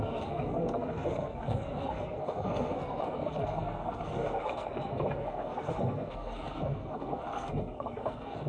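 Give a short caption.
Sea water rushing and splashing along the hull of a Stealth 457 fishing ski paddled through chop, with irregular splashes from the paddle blades.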